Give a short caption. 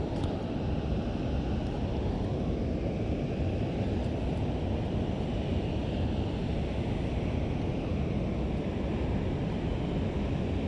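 Steady low rush of water pouring through open dam spillway gates and churning in the tailwater.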